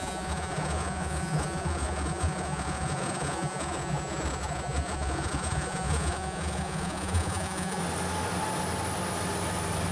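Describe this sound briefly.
Freight train rolling by with a steady, high wheel squeal that slowly wavers in pitch.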